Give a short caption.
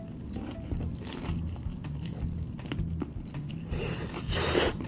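Close-miked eating of crispy fried chicken: bites, crunches and wet chewing clicks.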